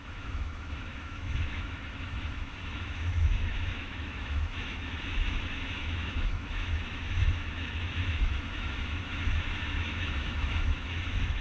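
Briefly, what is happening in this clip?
Wind buffeting the action camera's microphone in a gusty low rumble, over the steady hiss of skate wheels rolling on asphalt.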